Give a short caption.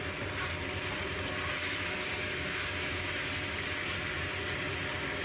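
Spatula stirring and scraping chicken gizzards and jengkol through a thick sauce in a stainless steel wok, the food sizzling, with a steady hum underneath.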